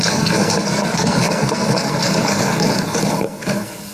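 Assembly members thumping their wooden desks in approval: a dense rattle of many irregular knocks that dies away about three and a half seconds in.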